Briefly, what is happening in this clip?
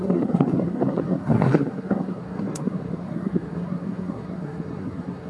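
Steady car engine hum and road noise heard from inside a moving car following another car.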